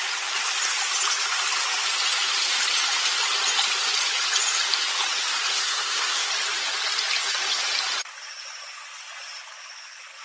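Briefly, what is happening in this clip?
Water running and trickling from small spouts in a miniature mud dam and streaming down a dug channel into flooded toy rice paddies.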